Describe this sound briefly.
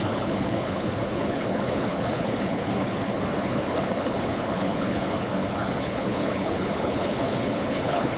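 Keihan limited express electric train running on the line, heard from the driver's cab. A steady rumble of wheels on rail, with occasional light clicks over the track.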